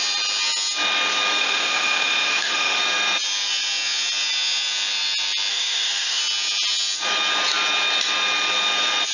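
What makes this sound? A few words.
drum sander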